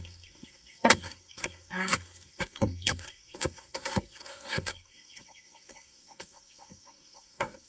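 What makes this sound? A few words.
knocking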